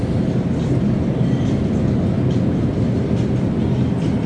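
Steady low rumble, with a few faint ticks.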